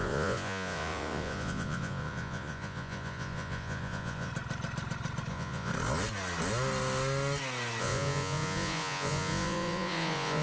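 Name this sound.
scooter engine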